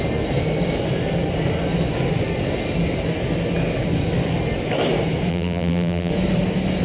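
1/10-scale radio-controlled race cars running laps on an indoor track, a steady whirring of motors and tyres, with one brief sharp noise about two-thirds of the way through.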